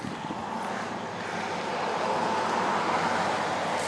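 A vehicle passing by: a steady rushing sound that swells slowly and eases off again.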